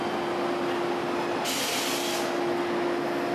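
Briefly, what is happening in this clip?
JR West 583-series electric train moving slowly alongside the platform, its electrical equipment giving a steady hum with one constant tone.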